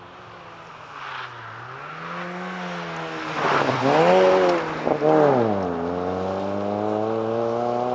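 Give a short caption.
Rally cars at full throttle on a gravel forest stage. First a Mitsubishi Lancer Evolution's engine revs hard up and down through gear changes, with a scatter of sharp crackles.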